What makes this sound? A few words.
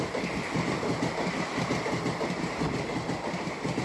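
train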